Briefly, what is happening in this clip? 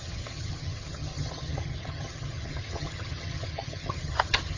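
Hot oil in a wok sizzling and bubbling steadily as rounds of dough deep-fry and puff, with scattered sharp crackles.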